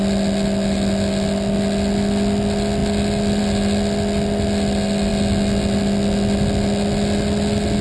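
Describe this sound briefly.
Lola Mk1 sports-racer's engine heard from its open cockpit, running at a steady pitch.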